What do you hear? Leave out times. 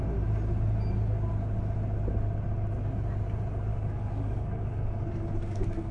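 Inside a 2012 Isuzu Erga QKG-LV234L3 city bus on the move, with the windows open.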